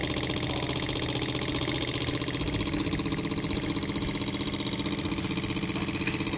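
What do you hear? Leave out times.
Small laminar-flow Stirling engine running steadily on an alcohol lamp's flame, its flywheel spinning with a fast, even rhythmic clicking.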